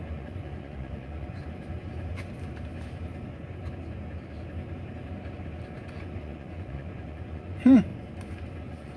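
Steady low rumble of a semi truck's idling engine, heard inside the sleeper cab. There is a faint click about two seconds in and a short voiced 'hm'-like sound about seven and a half seconds in.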